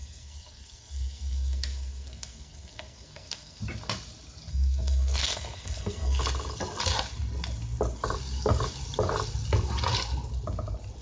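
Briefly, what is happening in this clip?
Diced chicken frying in oil in a non-stick pan, a steady sizzle, while a wooden spoon stirs it, with frequent short scrapes and knocks of the spoon against the pan.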